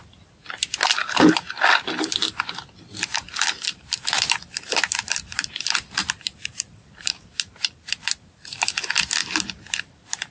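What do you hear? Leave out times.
Fingernails tapping and scratching on a cardboard matchbox in quick, irregular crisp clicks and scrapes.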